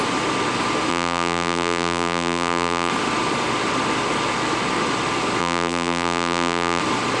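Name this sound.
electric fan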